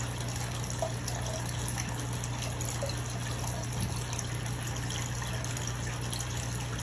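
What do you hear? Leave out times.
Aquarium filter water trickling and splashing steadily into the tank, with a low steady hum beneath.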